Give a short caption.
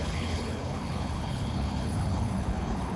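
Steady city street traffic: cars and heavier vehicles running past in a continuous rumble of engines and tyres, with no break.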